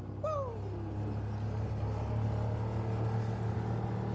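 John Deere Gator utility vehicle engine running steadily under load while its zip-tie-wrapped rear tyres spin in snow. About half a second in, a voice whoops a long 'woooo' that falls in pitch.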